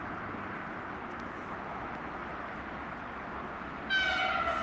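Steady distant rumble of an approaching train, which sounds one horn blast about four seconds in, lasting about a second with its pitch sagging slightly.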